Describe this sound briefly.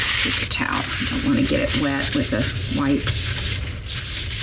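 Hands and a tissue rubbing and smoothing glued shiny paper flat on a journal cover, a dry brushing sound that comes and goes.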